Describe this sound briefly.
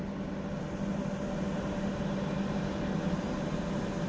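HŽ series 1141 electric locomotive standing with its equipment running.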